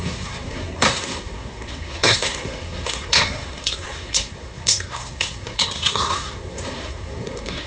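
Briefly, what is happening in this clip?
Spoons clinking and scraping against plates and bowls while eating: irregular sharp clicks throughout, with a few louder knocks.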